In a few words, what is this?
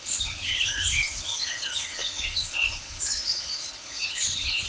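birds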